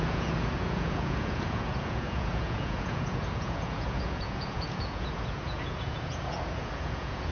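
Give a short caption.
Outdoor street ambience with a steady low rumble of traffic.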